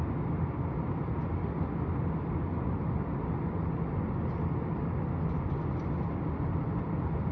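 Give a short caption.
Steady in-flight cabin noise of an Airbus A320-214, heard from a window seat over the wing: the even hum of its CFM56 turbofan engines mixed with the rush of air past the fuselage, with a faint steady whine in it.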